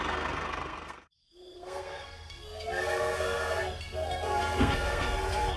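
A motor runs with a hiss and is cut off suddenly. After a moment of silence, a chord of several steady whistle tones sounds in long repeated blasts, like a train horn.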